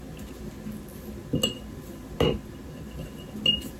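A metal measuring spoon clinking lightly against a glass mason jar three times, each clink with a short high ring; the middle one is the loudest.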